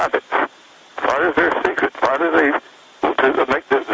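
Only speech: a man talking over a telephone line in three short runs of words, the voice thin and cut off at the top.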